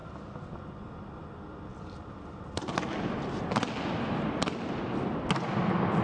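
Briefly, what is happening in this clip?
Honour guard's boots striking the stone floor as the soldiers march in a changing of the guard.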